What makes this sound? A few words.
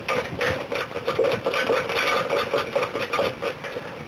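plastic fittings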